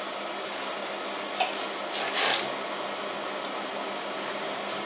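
Kitchen knife slicing a tomato on a wooden cutting board: a few short, faint sawing strokes, the loudest about halfway through.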